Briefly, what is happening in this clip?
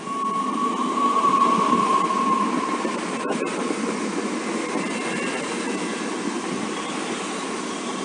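SNCF TER regional train passing close by along a station platform.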